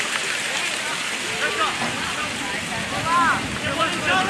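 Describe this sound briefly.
Several voices shouting and calling at once across a rugby league field.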